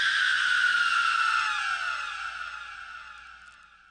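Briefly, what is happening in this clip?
Vinyl record playing on a turntable as its track ends.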